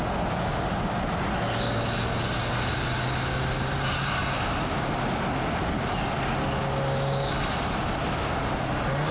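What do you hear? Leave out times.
Audi S3's turbocharged 2.0-litre four-cylinder running at a steady cruise under heavy wind and tyre noise, its engine drone stepping up and down in pitch a few times.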